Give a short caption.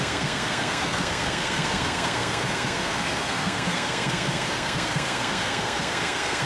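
Heavy rain pouring down, a steady loud hiss, with the low rumble of a pair of Class 66 diesel locomotives moving slowly past underneath it.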